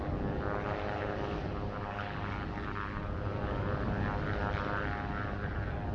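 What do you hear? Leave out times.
Fuji T-7 trainer's turboprop engine and propeller running at ground idle: a steady whining hum whose pitch wavers now and then. Heavy wind rumble buffets the microphone underneath.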